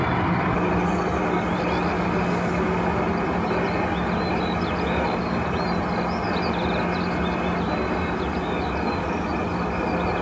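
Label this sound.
jet engine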